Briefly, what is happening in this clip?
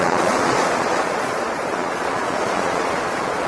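Small Mediterranean waves washing and breaking against the rocks of a cove.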